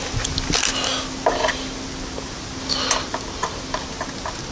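Light, irregular clicks and taps from a metal tin of white lithium grease being handled, over a faint steady hum.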